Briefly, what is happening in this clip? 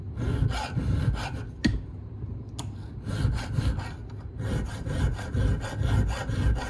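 Flat file scraping back and forth across a small metal flywheel key clamped in vise grips, taking metal off the key to advance the chainsaw's ignition timing. A few light clicks come first.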